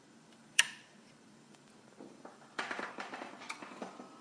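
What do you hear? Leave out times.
Sharp clicks and knocks with rustling from equipment and cables being handled.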